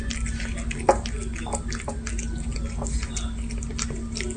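Norwegian Forest Cat chewing wet cat food eagerly: a quick, irregular run of small wet clicks and smacks over a steady low room hum.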